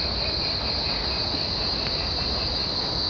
綠屋民宿, 埔里鎮桃米里 - Cicadas cry
In the morning, Birds singing, Cicadas cry, Frog calls, Rainy Day
Zoom H2n MS+XY
Nantou County, Taiwan, 27 August 2015, 06:12